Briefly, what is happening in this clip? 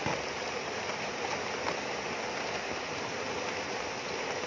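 Steady rain falling beside a rushing river: an even hiss of water, with now and then a faint tick.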